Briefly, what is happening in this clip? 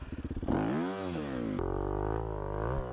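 Four-stroke single-cylinder Yamaha WR enduro motorcycle engine revving up and down over and over as it is ridden along a rough dirt trail.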